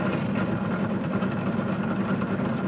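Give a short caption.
Bench pillar drill running steadily as a small bit is plunged through a stripboard jig into rigid polystyrene sheet, with a few brief clicks along the way.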